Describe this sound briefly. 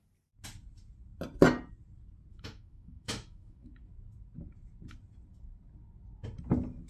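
Workshop handling of an old milk-fat tester's metal gearbox: sharp clinks and knocks of metal parts on a wooden bench.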